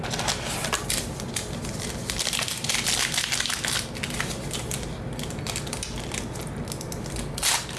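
Foil wrapper of a 2020 Panini Diamond Kings baseball-card pack crinkling and crackling as it is handled and opened, with a louder crackle about three-quarters of the way through.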